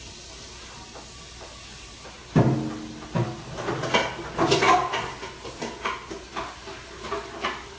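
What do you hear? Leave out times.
A hot stainless-steel Instant Pot inner pot being rinsed under a kitchen tap: a clunk, water running steadily.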